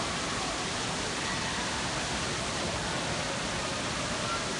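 Steady rushing and splashing of water in an indoor water-park pool hall, with a faint hubbub of distant voices.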